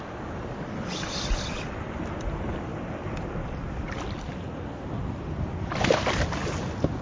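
Steady wind rumble on the microphone. About six seconds in, a short burst of water splashing as the hooked tautog thrashes at the surface beside the kayak.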